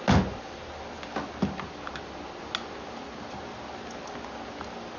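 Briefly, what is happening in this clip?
Handling noises on a wooden workbench.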